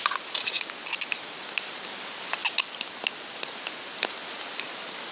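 Irregular light ticks and crackles, scattered a few at a time with short quiet gaps.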